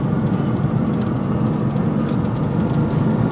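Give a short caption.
Steady mechanical hum of a Broil King Regal 500 pellet smoker running with its rotisserie spit turning, with a few faint light ticks.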